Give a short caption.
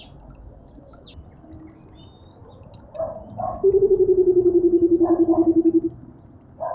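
Burchell's coucal giving its bubbling call.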